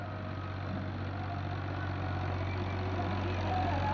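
Farm tractor's diesel engine running steadily under load as it pulls a cultivator through ploughed soil, growing louder as it draws near.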